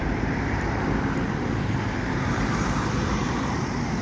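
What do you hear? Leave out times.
Road traffic at a junction: articulated trucks and cars driving through, their diesel engines rising and falling in pitch as they pull away and accelerate, over steady tyre and engine noise.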